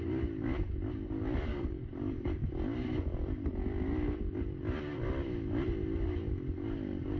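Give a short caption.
Race ATV's engine running hard under throttle, its pitch rising and falling as the throttle is worked, with frequent clattering knocks from the machine over the rough trail.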